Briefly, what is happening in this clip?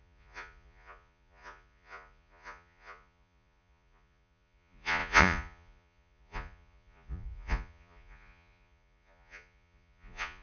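Night latch (rim lock) clicking and clacking as its knob is turned and let go and the latch mechanism works. It makes a run of irregular sharp clicks, some in quick clusters.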